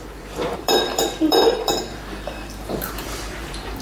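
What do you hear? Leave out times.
Cutlery clinking at a meal: a fork and chopsticks knocking against a bowl and plastic food trays.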